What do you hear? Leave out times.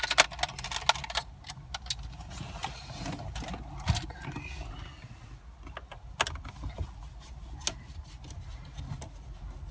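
Hand work on a car's centre console: scattered clicks, taps and rattles of plastic dashboard trim, connectors and metal fittings as the climate-control panel comes out and a BMW CCC navigation unit is worked loose with a screwdriver. A low steady hum runs underneath.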